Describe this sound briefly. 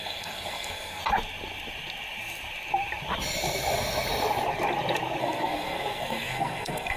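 Underwater sound of a scuba dive: the diver's regulator breathing, with exhaled bubbles gurgling and hissing in bursts.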